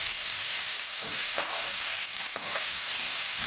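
Halved tomatoes sizzling steadily in hot mustard oil in a steel kadai, while a metal spatula stirs them, scraping and clinking against the pan a few times.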